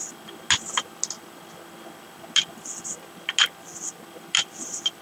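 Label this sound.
clicks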